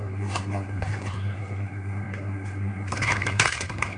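Hollow plastic toy fruit pieces clicking and knocking together as they are handled, with a few separate clicks early and a quick clattering run of knocks about three seconds in. A steady low hum runs underneath.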